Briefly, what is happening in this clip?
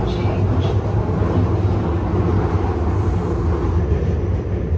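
Steady, loud rumble of a London Underground Piccadilly line train running between stations.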